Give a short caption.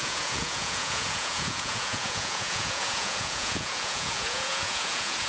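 Fountain jet spraying and its water falling back into the stone basin: a steady splashing hiss.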